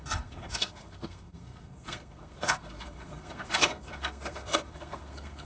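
Hand screwdriver driving a screw through a wire tank bracket into a metal grill frame rail: scattered light clicks and scrapes of metal on metal.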